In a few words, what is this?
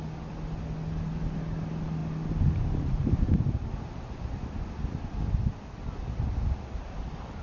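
engine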